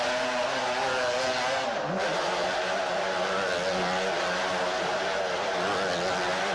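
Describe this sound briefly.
Motorcycle engine riding laps around a wooden wall-of-death drum, revving, its pitch swinging up and down again and again as it circles and changes throttle.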